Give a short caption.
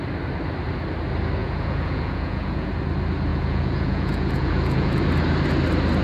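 Diesel locomotives working in the distance.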